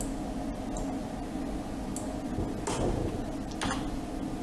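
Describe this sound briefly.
Computer keyboard and mouse clicks as a time value is typed in: a few faint ticks.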